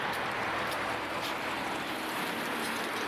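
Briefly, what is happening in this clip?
Heavy road traffic passing close by on a bridge: tyre noise from lorries with a low engine hum underneath.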